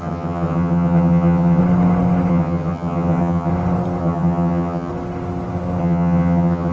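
Distant towboat diesel engines droning: a steady low hum that swells about a second in and again near the end.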